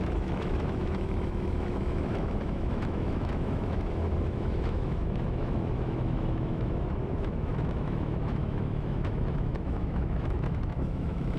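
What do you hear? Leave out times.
A vehicle's engine drones steadily while on the move, with wind buffeting the microphone. The engine pitch drifts a little up and down as the speed changes.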